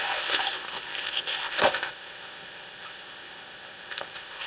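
Cardboard airbrush box being handled: soft rustling, then a single sharp knock a little under two seconds in, followed by two faint clicks near the end.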